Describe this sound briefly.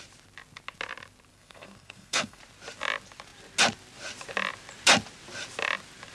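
A run of irregular sharp knocks and clicks.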